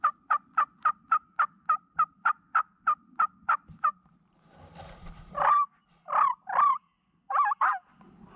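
Turkey yelps: a run of about fifteen evenly spaced yelps, nearly four a second, then a few louder, wavering yelps between about five and eight seconds in.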